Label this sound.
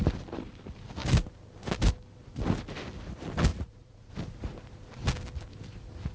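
clothing and footsteps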